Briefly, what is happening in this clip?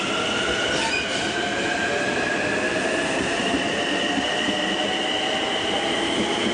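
Long Island Rail Road electric multiple-unit train pulling out of the station and gathering speed.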